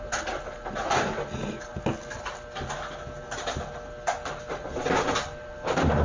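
Hands pulling apart a ripe jackfruit over a plastic bag: scattered short rustles and crinkles as the bulbs are torn from the rind, with a louder bump about five and a half seconds in.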